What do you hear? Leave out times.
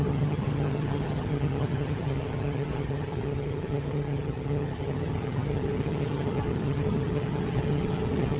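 Busy city road traffic: buses, cars and motorbikes running past in a steady mix of engine and tyre noise.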